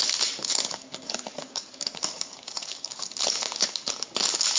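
Foil wrapper of a Pokémon trading-card booster pack crinkling as it is torn open and pulled away from the cards, in bursts: a cluster at the start, another a little past halfway and the loudest near the end.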